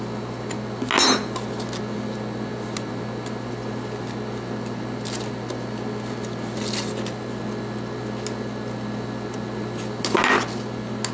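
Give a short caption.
Table knife blade scraping and clinking against the wire hardware-cloth pot stand and its aluminium foil tabs as the tabs are bent in around the bottom wire. The scrapes come in a few short bursts.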